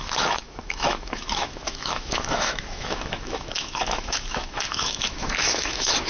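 Crisp, irregular crunching as a crumb-coated fried chicken cutlet is bitten into and chewed.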